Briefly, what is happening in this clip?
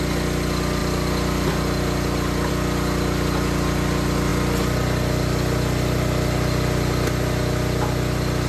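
Small gas engine of a Wolfe Ridge 28-ton high-output log splitter running steadily.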